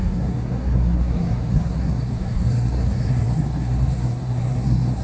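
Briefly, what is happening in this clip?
Steady low rumble of a car driving slowly, heard from inside the cabin: engine and road noise.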